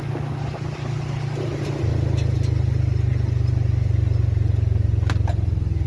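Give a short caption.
Polaris RZR side-by-side's engine running under way, its pitch rising and falling as it speeds up and slows, with wind noise and occasional rattles.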